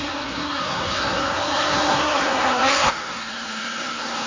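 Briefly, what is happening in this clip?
Several radio-controlled model racing boats' motors whining at high pitch, several tones rising and falling against each other as the boats throttle up and down around the course.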